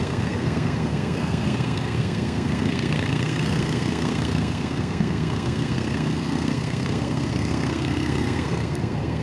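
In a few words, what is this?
ambient noise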